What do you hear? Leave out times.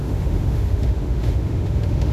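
Mitsubishi Shogun 4x4 driving, heard from inside the cabin: a steady low rumble of engine and tyre noise.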